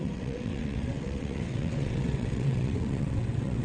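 Steady engine rumble of street traffic, with small motorbike engines running close by.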